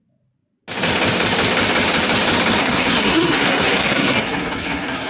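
About a second of silence, then a Balwan 450 tractor's diesel engine running with a fast, dense clatter, heard close up, which drops a little in level near the end. The engine is running to test a newly fitted hydraulic pump.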